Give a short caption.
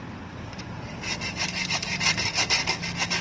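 Hacksaw cutting through the plastic end of a broom handle with quick back-and-forth strokes.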